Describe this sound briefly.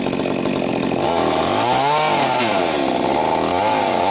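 Stihl MS 462 two-stroke chainsaw with an aftermarket bark box muffler cutting logs.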